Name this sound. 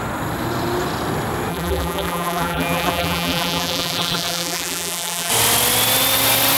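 helicopter rotor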